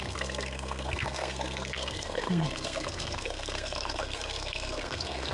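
Small creek trickling and gurgling over rocks in a shallow stream bed, with a brief low falling sound about two and a half seconds in.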